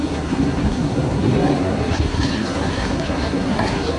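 Steady low rumble of background room noise with a faint hum.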